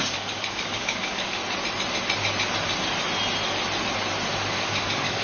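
A steady, unbroken low hum of a running machine over an even background noise.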